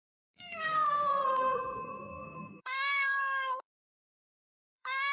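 Domestic cat meowing: a long meow that falls in pitch starts about half a second in and is cut straight into a shorter, steady meow; near the end the same short meow comes again. Each call starts and stops abruptly, with dead silence between.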